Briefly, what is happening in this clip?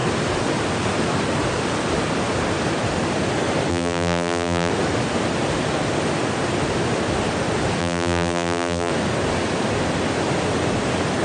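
River water rushing steadily over rock ledges and rapids: an unbroken rush of white water.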